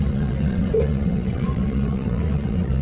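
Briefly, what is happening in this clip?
Three short beeps from an InBody body-composition analyser's keypad as its buttons are pressed.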